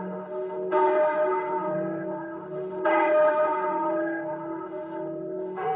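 Bells tolling, struck about five times at uneven intervals, each stroke ringing on and slowly fading over a steady low drone.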